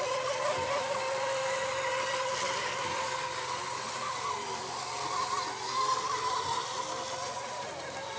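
Radio-controlled mono-hull racing boats running flat out across the water: a steady high-pitched motor whine whose pitch wavers slightly as the boats race.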